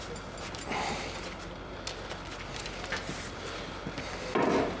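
Light clicks and scrapes of hand work on a snowmobile carburetor as its clamp is loosened and the carburetor worked free, with one louder short sound near the end.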